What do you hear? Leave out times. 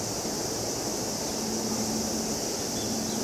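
Steady rumble of electric trains on the line.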